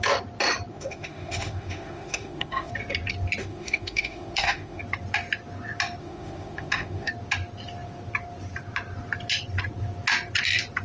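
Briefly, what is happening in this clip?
Small clicks, taps and clatter of a plastic toy train being taken apart with a small screwdriver: parts and screws handled and set down on a hard table.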